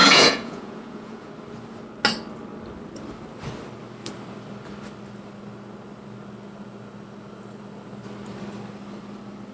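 A metal utensil clinking and scraping quickly against a cooking pot, stopping under half a second in, then one sharp clink a couple of seconds later and a few faint taps. After that it is nearly quiet, with only a faint low hum.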